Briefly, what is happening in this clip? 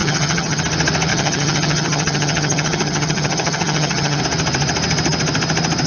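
Robinson R66 helicopter running on the ground at close range ahead of lift-off: a rapid, steady chop of the main rotor over a steady high whine from its Rolls-Royce RR300 turbine.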